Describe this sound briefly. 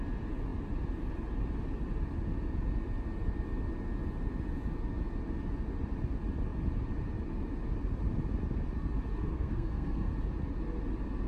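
TEP70BS diesel locomotive's 16-cylinder engine running at idle: a steady, loud low rumble.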